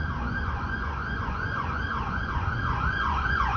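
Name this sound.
siren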